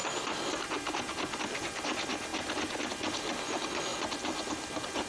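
Scratch-off lottery ticket being scratched: quick, faint scraping strokes, several a second, in an uneven rhythm.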